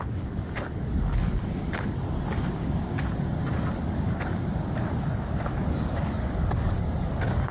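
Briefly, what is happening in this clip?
Wind buffeting the microphone in low gusts over the steady wash of breaking ocean surf.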